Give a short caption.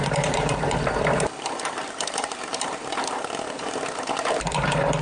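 Film projector running: a fast mechanical clatter of the film transport.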